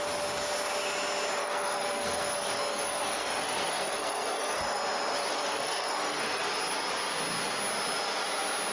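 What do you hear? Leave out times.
Vacuum cleaner running steadily: a continuous rushing hiss with a thin steady whine through it.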